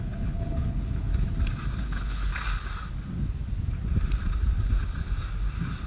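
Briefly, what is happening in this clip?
Wind rushing over the microphone during a fast downhill run on snow, a low irregular rumble, with the hiss and scrape of edges sliding over packed snow swelling at times.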